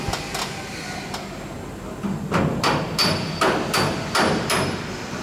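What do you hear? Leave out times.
Hammer blows on the aluminium skin of a Lancaster bomber's fuselage panel: a few scattered strikes.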